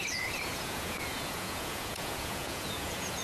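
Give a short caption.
Songbirds singing at a woodland edge.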